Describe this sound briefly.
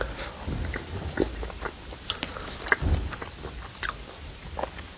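Chewing of pan-fried Spam, with small crisp clicks and wet mouth noises.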